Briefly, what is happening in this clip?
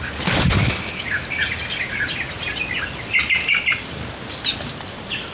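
Small forest birds chirping and giving quick ticking calls on and off, over a faint steady high-pitched whine.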